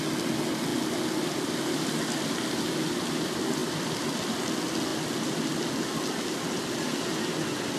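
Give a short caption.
Steady, even rushing noise with no distinct events, unchanged throughout.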